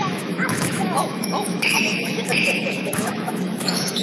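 Basketball game play on a gym court: sneakers squeaking about two seconds in and again near the end, scattered sharp taps and a ball bouncing, with faint distant voices over a steady low hum.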